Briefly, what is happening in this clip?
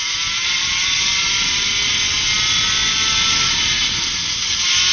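Racing kart engine at speed, its pitch climbing repeatedly as it accelerates and dropping as it slows, with wind rushing over the microphone.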